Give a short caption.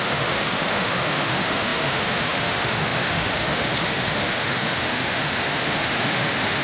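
Fast mountain creek rushing over rocks and a small cascade: a steady, even roar of whitewater.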